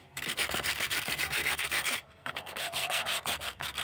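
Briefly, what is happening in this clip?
Steel putty blade's edge rubbed back and forth on a brick in quick scraping strokes.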